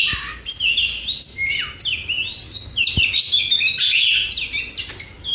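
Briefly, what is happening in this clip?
Caged Oriental magpie-robin singing a long, nearly unbroken run of quick, varied phrases.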